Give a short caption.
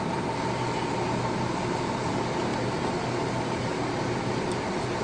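Steady drone of idling fire-engine diesel engines, a low hum with a thin high tone running through it.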